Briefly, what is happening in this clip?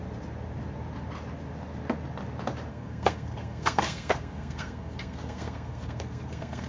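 Toy packaging being handled and opened.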